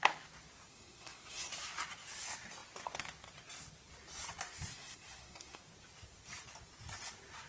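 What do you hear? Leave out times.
Pages of a printed softcover book being turned by hand: quiet, irregular paper rustles and flicks.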